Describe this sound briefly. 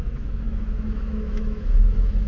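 Road vehicle noise: a continuous heavy low rumble.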